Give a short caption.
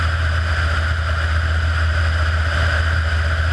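Kitfox IV floatplane's engine and propeller running steadily in flight, a constant low drone with no change in pitch or level.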